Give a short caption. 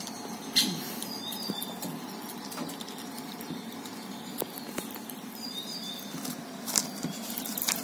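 Eurasian red squirrel feeding on nuts, with scattered sharp clicks and crunches as it handles and eats them.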